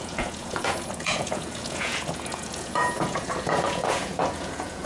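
Serving ladle scraping and knocking in the pressure cooker pot and tapping a plate while potatoes are dished out: several light clinks, one about three seconds in ringing briefly.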